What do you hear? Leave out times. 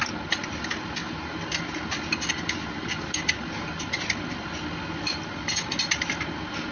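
Steady machinery hum, with frequent light, irregular clicks and clinks of a wrench working the bolts of a plastic pipe flange.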